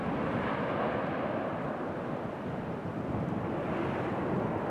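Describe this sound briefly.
Jet engines of a large widebody airliner passing close by.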